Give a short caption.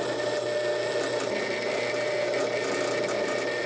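A few sharp knocks.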